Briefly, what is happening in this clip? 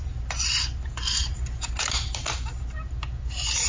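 Handling noise from a folding knife being fitted into a sharpener's clamp.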